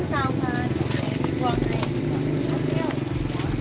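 Voices of people talking over a steady low engine hum, like a small motor running nearby.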